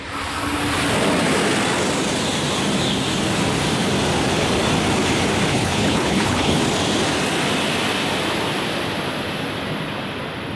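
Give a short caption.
Shinkansen train (E3-series Tsubasa coupled to an E2-series Yamabiko) passing through a station at about 274 km/h without stopping.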